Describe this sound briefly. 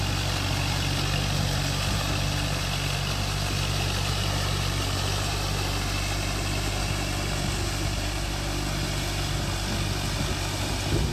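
Kubota MU4501 tractor's four-cylinder diesel engine running under load as it drags a puddling leveller through a flooded paddy on cage wheels.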